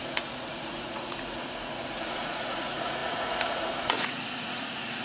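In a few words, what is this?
machine hum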